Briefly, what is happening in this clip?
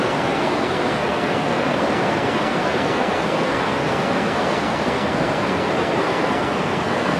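Fast mountain stream rushing over rocks in white-water rapids: a steady, even rush with no breaks.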